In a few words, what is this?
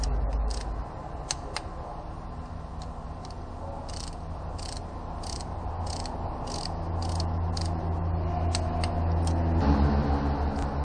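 ratchet wrench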